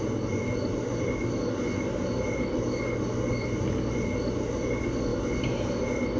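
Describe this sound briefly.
Steady low mechanical hum and rumble.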